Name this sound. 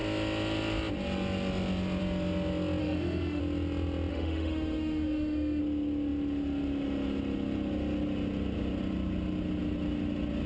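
car engine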